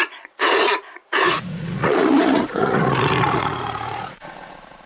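Lion roaring: two short, loud grunting calls less than a second apart, then one long full roar that peaks about two seconds in and slowly fades away.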